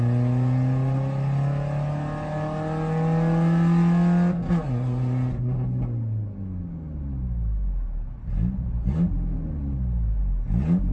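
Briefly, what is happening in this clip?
Truck engine at full throttle, heard from inside the cab, pulling hard through the gears. The revs climb in long rising sweeps.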